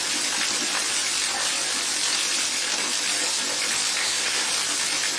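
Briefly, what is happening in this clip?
Waterfall: a steady rush of falling water, an even hiss that does not change.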